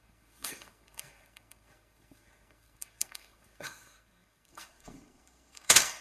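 A string of about seven sharp cracks and knocks, irregularly spaced, the loudest a bang about six seconds in.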